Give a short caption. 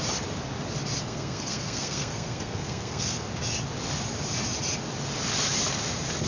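Graffiti marker tip rubbing across a panel in a series of short, faint writing strokes as a tag is drawn.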